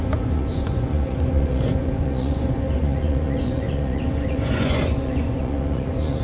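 Knife slicing through a rack of smoked ribs on a wooden cutting board, with a short rasping cut about four and a half seconds in. Faint chirps repeat about once a second over a steady hum.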